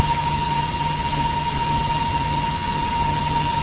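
A steady, faint, single-pitched test tone, the audio tone modulating the CB transmitter while its FM deviation is being aligned on a radio test set.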